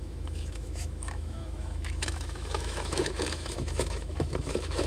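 Rustling and scattered clicks of handling noise as the phone rubs against a shirt, thicker in the second half, over the steady low rumble inside a moving car.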